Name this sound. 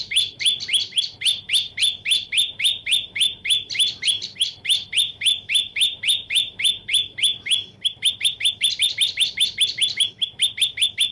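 prinia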